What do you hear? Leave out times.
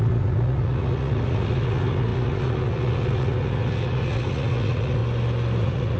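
Diesel engines of a tractor and a self-propelled forage harvester running steadily under load while chopping maize.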